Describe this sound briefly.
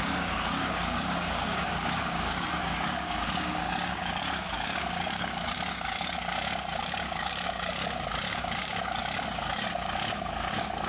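Dodge Ram's 24-valve 5.9 Cummins turbo diesel with a P7100 injection pump, idling and creeping at low speed with a steady, even pulsing run.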